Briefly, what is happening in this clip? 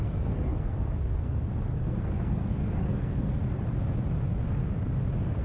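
Steady, loud rush of air buffeting the camera's microphone during a wingsuit flight at full flying speed.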